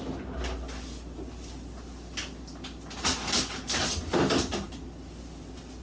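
Refrigerator door opened and items set onto its shelves: a few short knocks and clunks between about two and a half and four and a half seconds in, over a low steady hum.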